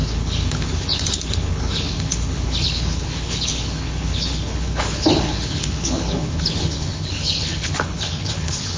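Birds chirping over a low steady hum, with a few light handling clicks. Near the end comes a loud fizzing hiss that rises quickly: Coca-Cola foaming up out of the bottle as Mentos drop in.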